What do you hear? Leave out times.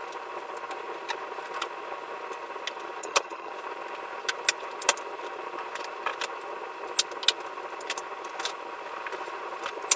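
Duct tape being pulled from the roll and pressed along the edges of cardboard.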